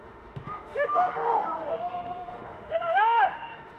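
Shouting voices out on a football pitch: one call about a second in that ends in a long held note, and a second short shout a little after three seconds.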